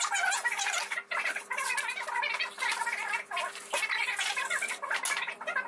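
Continuous bird-like chirping and chattering over a faint steady hum, with a few short sharp scrapes as a knife scores a whole fish on aluminium foil.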